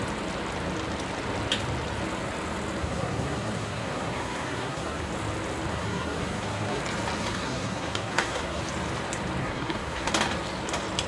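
Marinated chicken frying in a thick masala in a metal kadai, giving a steady sizzle. A wooden spatula knocks and scrapes against the pan a few times, most clearly around eight and ten seconds in.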